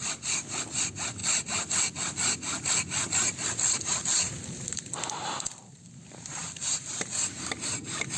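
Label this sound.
hand saw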